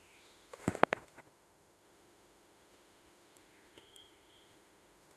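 Ewe licking her newborn lamb clean: a quick cluster of wet mouth smacks about half a second in, then only quiet outdoor background.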